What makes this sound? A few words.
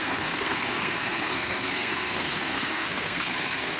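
rain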